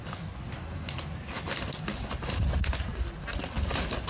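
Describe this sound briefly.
Brown paper bag crinkling and rustling in the hands as it is held and gripped, in irregular crackles.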